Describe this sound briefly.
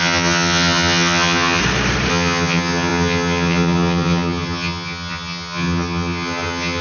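Tractor engines running as tractors pass along the road.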